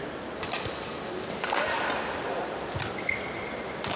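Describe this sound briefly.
Badminton rally.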